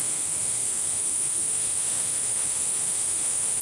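Steady outdoor background hiss with a constant, high-pitched drone of insects and no other events.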